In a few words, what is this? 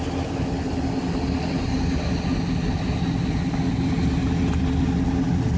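truck engine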